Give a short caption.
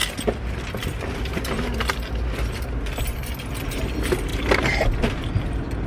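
Rustling, clicks and knocks of bags and gear being handled inside a car, over a steady low hum.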